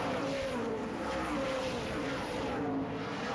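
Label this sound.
race car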